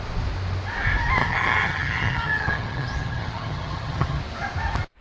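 A rooster crowing once, a long call of about two seconds, followed by a shorter, fainter call near the end.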